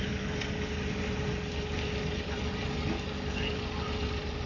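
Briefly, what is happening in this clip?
A steady low engine rumble with a constant hum over it.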